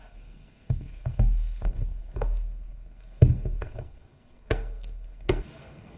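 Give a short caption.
Silicone whisk beating a thin semolina batter in a bowl: irregular wet squishing and dull knocks of the whisk against the bowl.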